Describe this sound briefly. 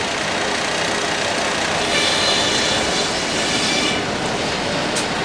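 Sawmill saws cutting through a log, with conveyor machinery running: a loud, dense sawing hiss with a high, steady whine that comes and goes several times.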